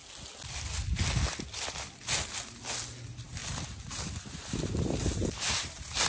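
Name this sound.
footsteps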